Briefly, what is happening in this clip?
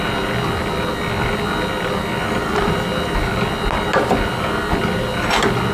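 Dividing head's index crank being turned by hand to the next tooth, with a few sharp clicks as the index pin comes out of and drops into the hole plate.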